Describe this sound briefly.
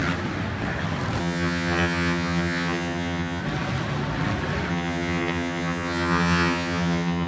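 Several dirt bike engines running and revving hard together, loud and continuous, their pitches rising and falling over one another.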